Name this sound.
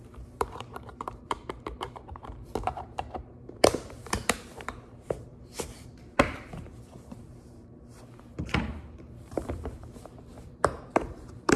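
clicks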